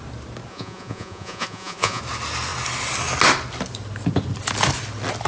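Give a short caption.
A cardboard box being opened with a folding knife: the blade slits the packing tape amid crinkling and rustling of cardboard and packaging, with scattered sharp clicks.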